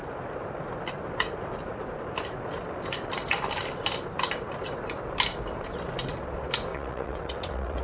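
Water dribbling from a tilted glass jar into a plastic cup, a thin stream and irregular drips making many small splashes. A low rumble swells near the end.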